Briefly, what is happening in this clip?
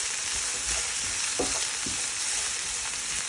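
Chopped onion, bell pepper and spring onion sizzling steadily in oil in a non-stick frying pan while being stirred with a wooden spatula, with a few light taps and scrapes of the spatula on the pan.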